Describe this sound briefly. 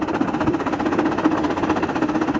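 15-inch gauge steam locomotive 'Wroxham Broad' (Guest, 1964) moving off with its cylinder drain cocks open: a loud steady hiss of steam cut by a quick even rhythm of exhaust beats.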